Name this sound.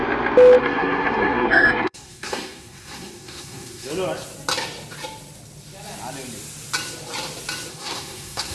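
wok stirring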